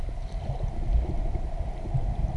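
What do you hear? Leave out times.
Muffled underwater noise from a GoPro in its waterproof housing: a low rumble and gurgling with a steady hum.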